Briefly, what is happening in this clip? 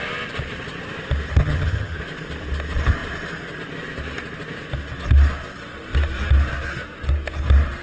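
Snowmobile engines running, a steady drone.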